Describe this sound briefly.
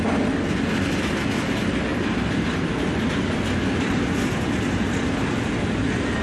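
Freight train of tank wagons rolling past, a steady rumble of wheels on rail with clickety-clack.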